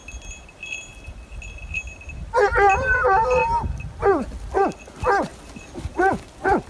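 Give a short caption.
Dog giving voice on a scent trail.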